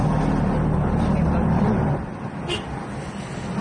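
Car engine and road noise heard from inside the cabin while driving, louder for about the first two seconds and then easing off.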